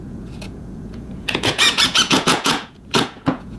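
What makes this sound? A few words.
screwdriving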